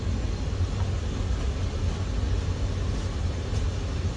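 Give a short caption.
Steady low rumble, with a few faint light clicks scattered through it.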